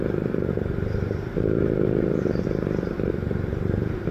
Sound effects > Animals
Loud cat purring strong motor like
Very loud and powerful cat purring, deep and motor-like. Recorded close to my own cat, with a smartphone microphone (Samsung Galaxy S22).
animal, deep, pet, purring